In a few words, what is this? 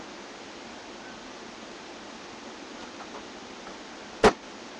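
basketball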